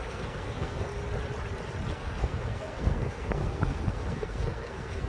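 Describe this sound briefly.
Wind buffeting the microphone in a steady low rumble, over small lake waves lapping and splashing against the shoreline rocks in faint ticks.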